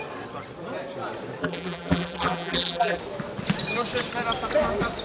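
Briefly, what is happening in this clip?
Sabre bout in a large sports hall: voices and shouts echoing through the hall, with sharp clicks and knocks from fencers' footwork on the piste and blade contact throughout.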